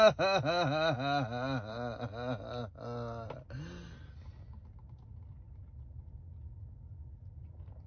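A man's exaggerated mock sobbing: rapid wailing cries, each rising and falling in pitch, about four a second, slowing and dying away about three and a half seconds in.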